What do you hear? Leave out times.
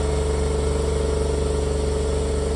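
Small gas soldering torch burning with a steady hiss as it heats a sterling silver heart cufflink for soldering, with a few light clicks of steel tweezers against the work.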